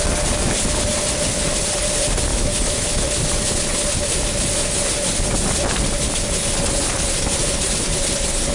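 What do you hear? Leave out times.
Electric suburban commuter train running at speed, heard at an open window.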